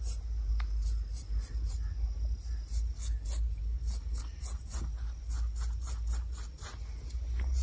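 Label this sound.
razor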